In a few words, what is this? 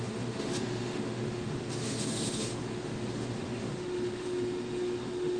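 machine hum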